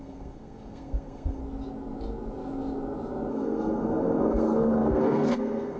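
A tense sound-design drone of steady pitched tones, swelling gradually louder for several seconds and then cutting off suddenly about five seconds in. Faint low thuds sound a few times underneath.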